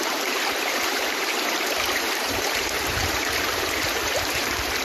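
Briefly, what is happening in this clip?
Brook running steadily: a continuous, even rush of flowing water.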